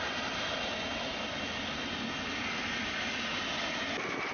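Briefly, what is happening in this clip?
The twin Pratt & Whitney Canada PW545 turbofans of a Cessna Citation XLS business jet run at low taxi thrust, a steady whine and rush.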